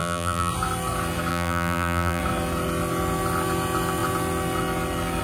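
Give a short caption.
Fieldpiece rotary-vane vacuum pump running steadily, evacuating the refrigerant line set of a newly installed heat pump. It gives a steady hum with several fixed tones.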